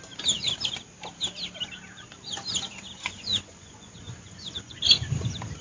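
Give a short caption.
Chickens feeding from a steel bowl: low clucking and the high, rapid peeping of chicks, with occasional sharp taps of beaks pecking the bowl.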